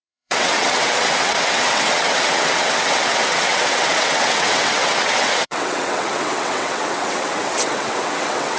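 Mountain river rushing over boulders and through rapids, a steady even roar of water. It starts abruptly half a second in, drops out for an instant about halfway through, and goes on a little softer.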